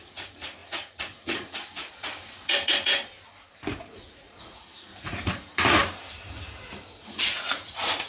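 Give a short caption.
Cooking utensils clicking and knocking against a pan and dishes while frying sweet potatoes are turned.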